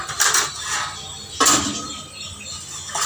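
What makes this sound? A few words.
metal channel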